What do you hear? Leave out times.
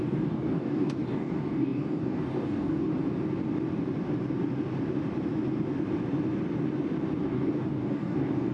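Steady cabin noise of a Boeing 757 in its climb after takeoff, heard inside the cabin by the wing: the Rolls-Royce jet engines and the rushing air blend into an even low rumble that does not change.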